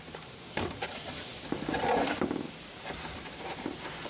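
Plastic housing of a variable-frequency drive being handled as its top cover is worked loose: a few light clicks and a brief scrape about two seconds in.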